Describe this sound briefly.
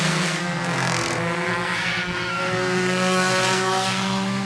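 Several dirt-track race car engines running at racing speed, their pitch rising and falling as the cars accelerate and lift around the oval, with more than one engine heard at once.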